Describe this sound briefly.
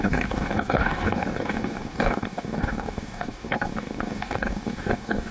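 Bicycle ridden over a bumpy dirt trail: the bike rattles and clatters and the tyres rumble on the dirt.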